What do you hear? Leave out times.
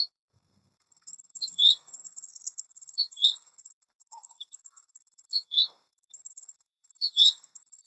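American goldfinch calling.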